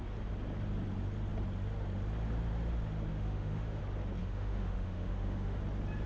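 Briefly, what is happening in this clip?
Daihatsu Feroza's 1.6-litre four-cylinder engine running under load as the 4x4 drives through mud.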